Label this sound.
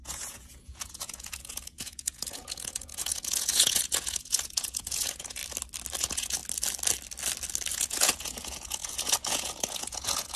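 card pack wrapper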